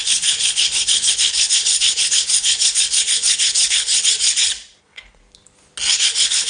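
The flat back of a steel chisel rubbed back and forth on a coarse honing stone: gritty scraping in rapid, even strokes, several a second, pausing for about a second near the end and then resuming. The chisel's back is being flattened and cleaned up before sharpening.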